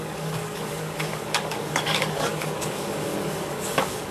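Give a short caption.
Paper tea sachets and a cardboard tea box being handled on a table.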